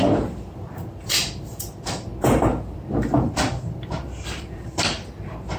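A metal knife clinking and scraping in a Nutella jar and on a pancake plate as the spread is scooped out and spread: about half a dozen sharp clacks at uneven intervals, with quieter scraping between them.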